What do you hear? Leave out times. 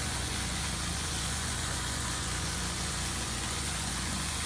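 Pressure washer engine running steadily under the hiss of high-pressure water from a Whisper Wash Classic 20-inch surface cleaner, its spinning spray bar blasting the concrete beneath the dome.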